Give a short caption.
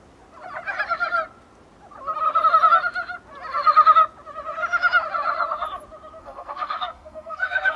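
A chorus of Dybowski's brown frogs (Rana dybowskii) calling.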